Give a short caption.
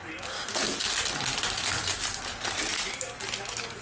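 Trading-card hobby boxes and packs being handled and opened: scattered taps, knocks and clicks of cardboard and plastic on a table.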